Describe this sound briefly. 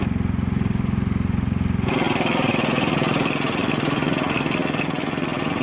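Small single-cylinder petrol engine on a fishing boat running steadily.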